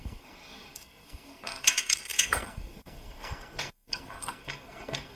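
Metallic clinks and rattles as a hex key and the CR-10S printer's aluminium extrusion gantry frame are handled during assembly, a quick cluster of clinks about one and a half seconds in being the loudest. The audio cuts out briefly about three and a half seconds in.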